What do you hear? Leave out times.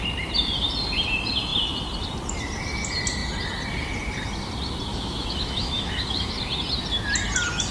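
A busy chorus of many small birds chirping, with overlapping short calls that go on without a break.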